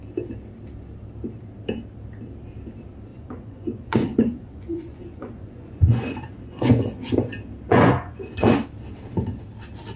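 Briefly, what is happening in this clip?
Small metal parts and hand tools being handled and set down on a workbench: irregular clinks, clicks and knocks.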